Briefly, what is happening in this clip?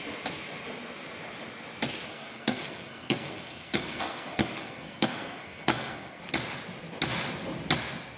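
Hammering on a building site.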